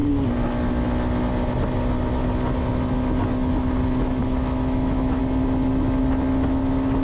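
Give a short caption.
Yamaha XSR125's single-cylinder four-stroke engine pulling through the gears.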